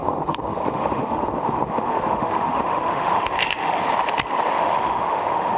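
Breaking sea surf churning and hissing right around the camera in the foam. A few sharp clicks stand out, near the start and twice more in the second half.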